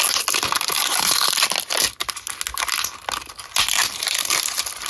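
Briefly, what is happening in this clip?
A toy blind-bag package being opened by hand: the crinkly pink foil bag and its plastic capsule rustling and tearing in bursts with short pauses.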